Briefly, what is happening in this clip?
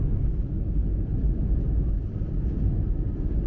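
Airbus A320 rolling on the ground after landing, heard inside the cabin.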